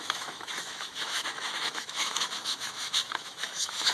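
Soft rustling and light crinkling of paper as a loose sheet is folded down and tucked back into a junk journal page, with scattered faint ticks.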